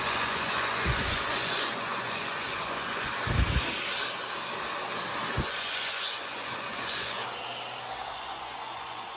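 Bradley WashBar's built-in hand dryer blowing air onto a hand: a loud, steady rush of air with a low motor hum under it. It switches on suddenly and dies away near the end.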